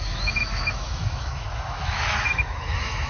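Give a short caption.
Twin 950 kV electric motors and propellers on a remote-control inflatable raft buzzing as it slides over snow, the whine rising and falling in pitch a few times with the throttle.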